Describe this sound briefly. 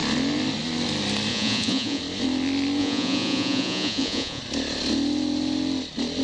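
Off-road motorcycle engine under riding load on a rocky trail, pitch rising and falling again and again as the throttle is opened and shut, with short drops at gear changes. Scattered knocks from the bike over the stones.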